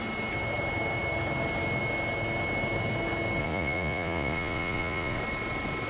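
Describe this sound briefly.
AH1 Wildcat helicopter heard from inside its cabin: steady rotor and turbine engine noise with a high whine over a low rumble.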